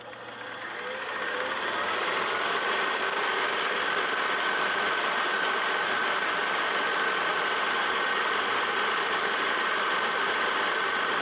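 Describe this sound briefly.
A machine running steadily, with a faint high whine held throughout.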